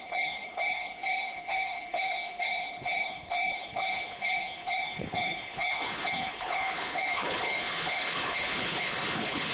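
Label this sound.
train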